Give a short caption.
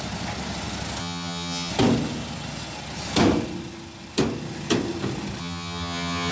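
Nissan UD dump truck's diesel engine running as the emptied tipper body is lowered.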